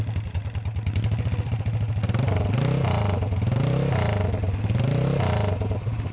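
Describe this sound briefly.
A 1974 CCM's 600cc single-cylinder four-stroke engine, B50-based, running through an open straight-through big-bore pipe.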